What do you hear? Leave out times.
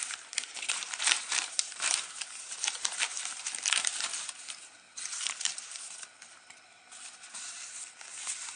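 Clear plastic zip-lock bag crinkling and rustling as it is handled, opened and emptied.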